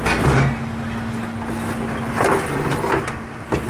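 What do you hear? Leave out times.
Cardboard box and packing being handled: several sharp knocks of cardboard flaps and inserts.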